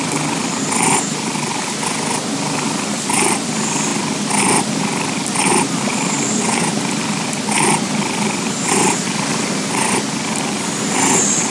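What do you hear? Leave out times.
Domestic cat purring softly and steadily.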